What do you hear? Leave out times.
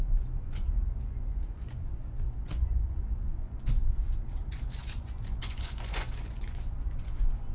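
2021 Panini Certified football cards being handled: cards slid, tapped and shuffled against each other in short scrapes and clicks.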